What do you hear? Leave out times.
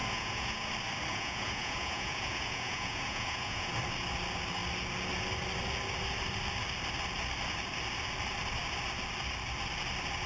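Motorcycle riding at road speed, heard from a helmet-mounted camera: steady wind rush over the microphone with the bike's engine running underneath, its pitch drifting a little with the throttle.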